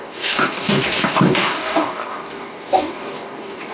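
Dog whining briefly, with a thin high whine about one and a half seconds in, amid several short clicks and knocks about half a second to three seconds in.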